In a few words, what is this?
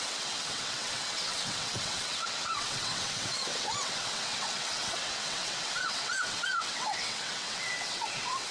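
puppy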